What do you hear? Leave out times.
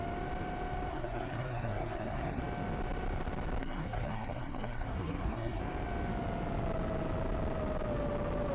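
FPV quadcopter's motors and propellers whining steadily under heavy hiss, as heard over the analog video feed. The pitch drifts a little.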